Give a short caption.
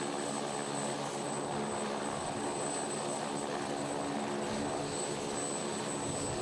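Helicopter running on the ground, its turbine engine and turning rotors making a steady, unchanging drone with a constant high-pitched turbine whine.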